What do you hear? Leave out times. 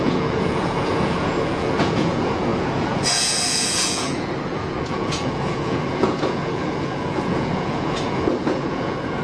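Shin-Keisei 8000 series electric train running, heard from the driver's cab: a steady rumble of wheels on rail with frequent rail-joint clicks and a constant hum.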